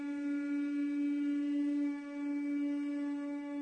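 One long held note from a wind instrument, steady in pitch throughout.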